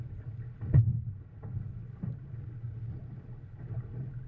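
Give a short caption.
Wind buffeting the deck-mounted camera's microphone and water rushing along the hull of a Viper 640 sport boat under sail, in uneven gusts. A few sharp knocks cut through.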